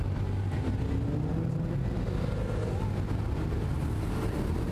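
Steady low rumble of road traffic, cars driving past on a busy avenue.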